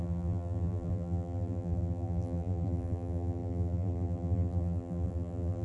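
Steady low rumble of a car, heard from inside its cabin.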